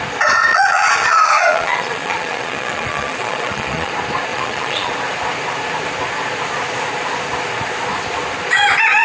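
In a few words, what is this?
rooster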